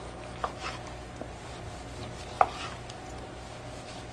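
Chef's knife cutting a ripe tomato on a wooden cutting board: a few faint, sparse taps of the blade on the board, the loudest about two and a half seconds in.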